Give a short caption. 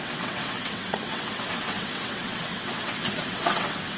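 Gas stove burner hissing steadily under a saucepan of pickling brine heating toward the boil, with a few light clicks and taps.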